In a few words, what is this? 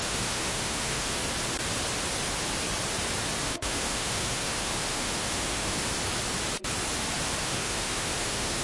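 static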